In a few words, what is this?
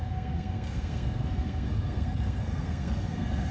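electric locomotive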